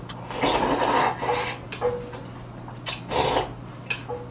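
Spoon scraping rice from a bowl: two main rasping scrapes, about half a second in and again a little past three seconds, with smaller scrapes between.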